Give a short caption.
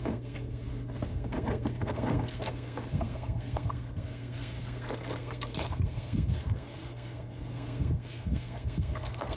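Microfiber towel wiping down a sanded plastic car bumper with alcohol to clean it before painting: scattered soft rubbing and scuffing.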